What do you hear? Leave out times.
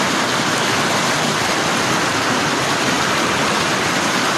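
A river in flood after heavy rain, its muddy, silt-laden water rushing past in a steady, unbroken rush.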